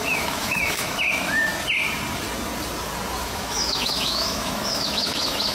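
Thrushes chirping at the nest: a few short falling call notes in the first two seconds, with a few sharp clicks, then two quick runs of high, thin chirps in the second half.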